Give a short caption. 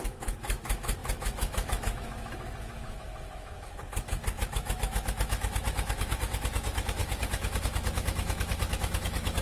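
Homemade mini tractor's engine chugging with a rapid, even beat as it drives along.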